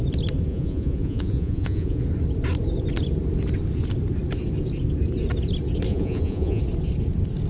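Steady low rumble of wind on the microphone, with scattered light clicks and taps as a telescopic fishing rod is pulled out section by section.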